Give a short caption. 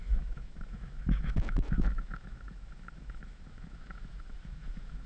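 Snowboard sliding over groomed corduroy snow, its base and edges scraping, over a steady low rumble of wind on the camera's microphone.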